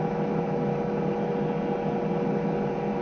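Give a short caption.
Steady electrical hum made of several fixed tones.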